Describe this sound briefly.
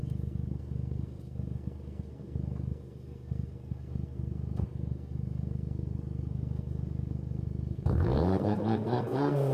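Fiat 500 Turbo's 1.4-litre turbocharged four-cylinder, with a Madness aftermarket exhaust, idling steadily.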